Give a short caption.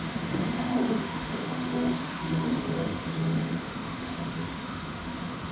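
Steam-hauled train of vintage coaches moving away, its running sound fading steadily as it recedes.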